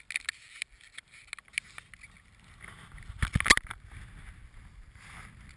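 Close handling noise on a head-mounted action camera: a plastic water bottle crackling in the hand, then a loud rub and knock about three seconds in as a bare hand brushes past the camera.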